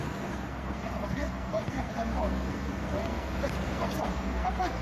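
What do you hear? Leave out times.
Distant, indistinct voices calling and chattering.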